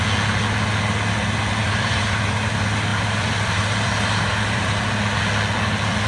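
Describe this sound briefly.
Diesel engine of corn-harvest machinery running steadily, with a strong low hum.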